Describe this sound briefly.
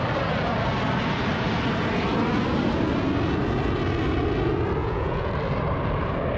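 Blue Angels F/A-18 jets flying low past overhead, a loud, steady jet noise.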